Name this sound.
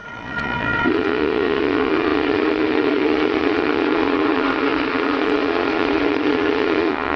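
steam whistle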